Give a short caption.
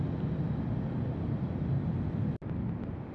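Steady low rumbling noise of a large hall's ambience.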